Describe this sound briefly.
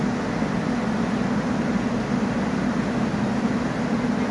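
Steady low hum of a Korail Class 341000 electric commuter train standing at the platform, with no distinct events.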